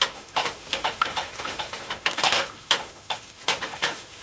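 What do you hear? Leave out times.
Vegetables sizzling in a stainless steel saucepan as they are stir-fried with a wooden spoon just after the oyster sauce goes in. The spoon scrapes and knocks against the pan in quick, irregular strokes over a steady sizzle.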